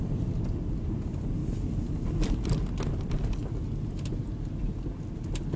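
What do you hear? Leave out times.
Interior sound of a 2002 Subaru Legacy Blitzen's flat-four engine and road noise at low speed: a steady low rumble. A few sharp clicks stand out along the way.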